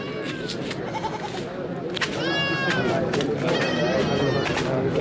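Goats bleating faintly, three calls with the loudest about two seconds in, over a quiet outdoor background with a few soft clicks.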